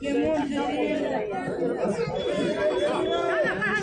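Nearby spectators chattering, several voices talking over one another.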